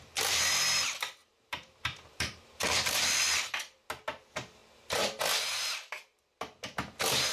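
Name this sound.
power driver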